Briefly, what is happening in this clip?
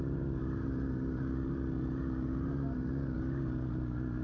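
Vehicle engines running at a steady idle.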